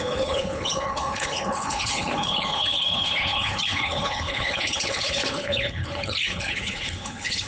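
A flock of budgerigars chirping and chattering while they crowd a plate to feed, with thicker runs of short chirps in the middle, over a steady background hum.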